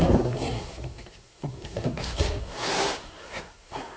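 Handling noises from a track saw rail and its parallel guide stops being adjusted on a plywood-topped bench: a knock at the start, then several bouts of sliding and rubbing with light knocks.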